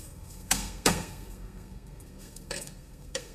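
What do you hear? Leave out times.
Stainless-steel mixer-grinder jar and spatula knocking lightly against a steel plate while ground chutney powder is emptied out: a handful of scattered sharp metal-on-metal taps.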